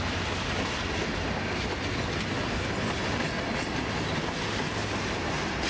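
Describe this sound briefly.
Freight train cars rolling past close by: steel wheels on rail make a steady, loud rattle with clickety-clack over the rail joints.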